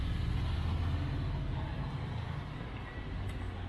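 City street traffic: a passing motor vehicle's engine rumble that fades away about two and a half seconds in, leaving a steady background of street noise.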